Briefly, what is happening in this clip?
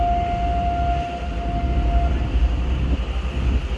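Steady low rumble of the ferry's engines over the wash of water.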